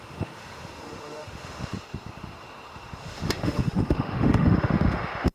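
Outdoor background noise, a steady hiss with a brief faint voice, growing into louder rumbling and clicks about three seconds in, then cutting off abruptly shortly before the end.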